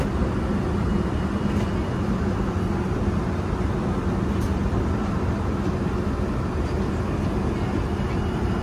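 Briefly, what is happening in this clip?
Steady cabin noise of an Airbus A380 in cruise: an even rumble of airflow and engines with a low hum.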